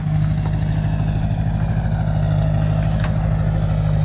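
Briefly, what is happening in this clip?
Pickup truck engine idling close by, a steady low hum that swells and eases a few times.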